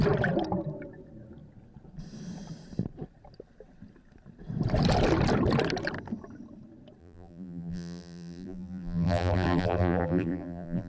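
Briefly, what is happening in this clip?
Scuba diver breathing through a regulator.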